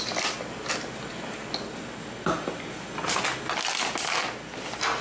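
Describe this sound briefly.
Pepper mill grinding peppercorns: a dry, crackling crunch that comes in a few bouts as the mill is twisted by hand.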